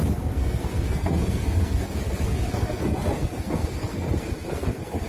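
Steady low rumble of wind on the microphone, mixed with the hiss of fire hoses spraying water.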